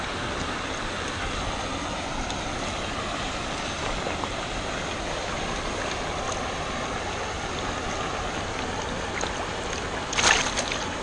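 Steady outdoor hiss of wind and water at a pond's edge, with a faint high steady whine above it. About ten and a half seconds in, a short sharp splash, as of a small largemouth bass dropped back into the water.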